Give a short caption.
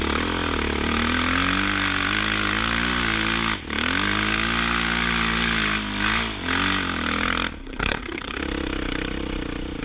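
Suzuki LTZ sport quad's single-cylinder four-stroke engine running under throttle on sand trails.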